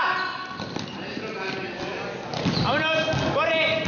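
Basketball game sounds in an echoing sports hall: high-pitched voices shouting and cheering, loudest at the very start and again from about two and a half seconds in, over the ball bouncing on the court.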